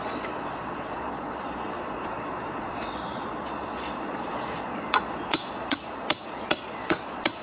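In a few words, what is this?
hammering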